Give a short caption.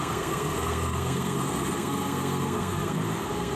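Steady background rumble of motor traffic, with a few light metallic clicks of a hand wrench on the cylinder head bolts.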